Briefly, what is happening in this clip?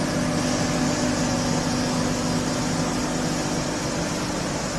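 Wood sawdust pellet production line running: a loud, steady machine hum with several steady tones and a strong high hiss.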